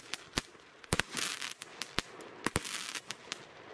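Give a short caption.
Consumer firework battery, a 16-shot 'Discovery' cake, firing shot after shot.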